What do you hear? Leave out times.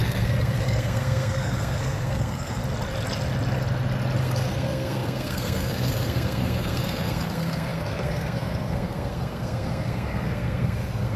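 Water trickling steadily from a pet drinking fountain's spout into its metal bowl.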